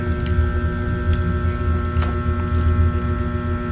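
A steady electrical hum with several constant tones, under a few faint clicks and smacks of someone chewing a bite of air-fried chicken.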